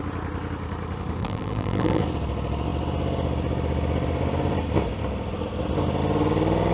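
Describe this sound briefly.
2016 Yamaha R1's inline-four engine running at low speed in stop-and-go traffic, heard from on the bike.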